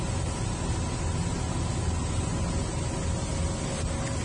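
Steady drone of a ship's engine-room machinery, with a low hum and a few faint steady tones. Two sharp clicks near the end.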